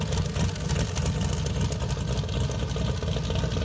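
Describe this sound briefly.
Twin-turbo Dodge big-block V8, a stroked 440, idling steadily through open, unmuffled stacks that rise straight out of the turbochargers.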